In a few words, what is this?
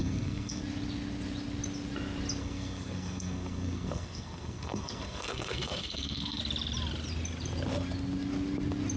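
bird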